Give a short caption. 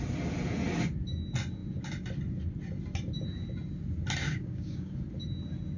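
Scattered sharp clicks and light clinks, a few with a brief high ring, over a steady low hum.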